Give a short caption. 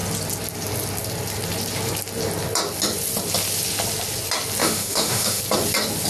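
Garlic and black pepper sizzling in hot oil in a metal wok.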